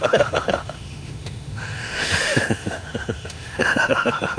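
Men's laughter: chuckles in short bursts at the start, again about two seconds in, and near the end.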